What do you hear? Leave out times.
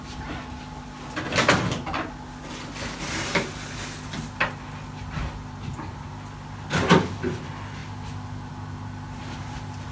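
Kitchen handling noises: about five knocks and clunks of kitchen items being moved and set down, over a steady low hum.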